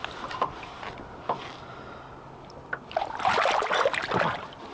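A hooked largemouth bass splashing at the surface right against a boat's hull as a hand reaches down to lip it: light water lapping and small splashes, then a loud burst of splashing about three seconds in that lasts about a second.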